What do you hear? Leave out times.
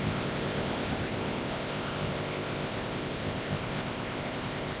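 Norimasa Ōtaki, a 21 m waterfall.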